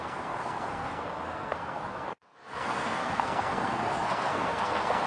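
Steady outdoor city ambience of a wide paved square, mostly the hum of distant traffic. About halfway through it cuts out for a moment and fades back in a little louder.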